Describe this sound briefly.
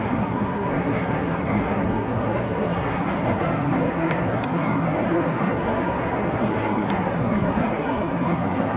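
Car cruising at steady speed on an open road: an even engine drone with a low hum and steady tyre noise.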